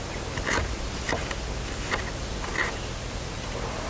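Chef's knife chopping fresh parsley on a wooden cutting board: about five separate chops, spaced roughly half a second to a second apart.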